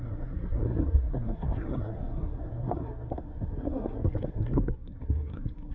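Underwater camera audio: a low steady rumble and hum with water gurgling and sloshing around the housing among swimming bait fish.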